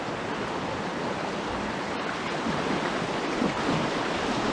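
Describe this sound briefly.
Shallow river rapids rushing and splashing steadily around a whitewater kayak as it paddles downstream.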